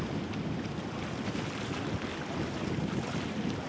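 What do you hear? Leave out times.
Wind buffeting the microphone over the low, steady rumble of a motor yacht under way and the wash of water in the inlet.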